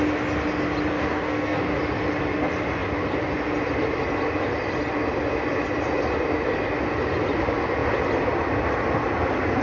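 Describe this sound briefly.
Electric passenger train passing at speed.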